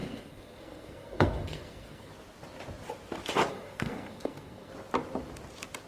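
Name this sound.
car door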